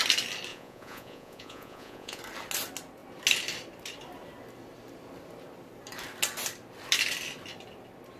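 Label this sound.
lid handling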